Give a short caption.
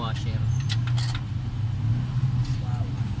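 Auto-repair shop ambience: a vehicle engine running steadily nearby, with metal tools clinking and people talking in the background.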